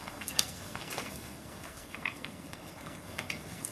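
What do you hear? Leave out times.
Crocodiles crushing snail shells in their jaws: irregular sharp cracks and crunches throughout.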